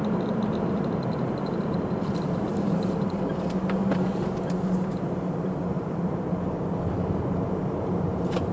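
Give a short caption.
Car driving, heard from inside the cabin: a steady engine hum with tyre and road noise.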